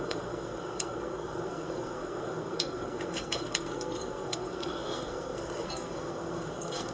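A few light, scattered metal clicks as a small hex driver works the screw of a Glock 17 front sight, starting it by hand in the slide, over a steady background hum.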